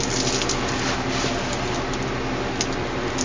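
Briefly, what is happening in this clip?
A few faint, short clicks and taps of small parts handled in the fingers, over a steady electrical hum.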